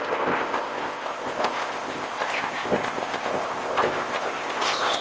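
Rowing boats on the water: oars splashing and pulling through the water under a steady wash of noise, with wind on the microphone.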